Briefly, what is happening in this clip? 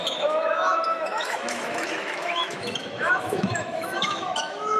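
Basketball game sound in a gymnasium: the ball bouncing on the hardwood court, sneakers squeaking and shouting voices, all echoing in the large hall.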